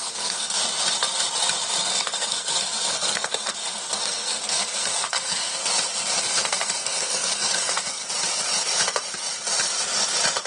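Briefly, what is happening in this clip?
Marx Merry Makers tin wind-up mouse band running on its spring motor: a steady, fast metallic clatter of tin parts and clockwork, with many small clicks, holding at an even level throughout.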